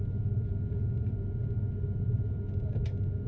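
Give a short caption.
Airliner cabin noise during taxi: a steady low rumble from the engines at taxi power and the cabin air, with a thin steady whine above it and a few faint ticks.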